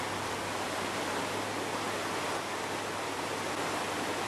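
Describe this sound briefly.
Fast, churning river water rushing steadily.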